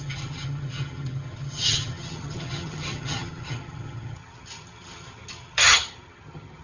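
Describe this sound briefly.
Cordless drill working through the mated steel landing-gear leg and weldment, opening the pilot hole to full size.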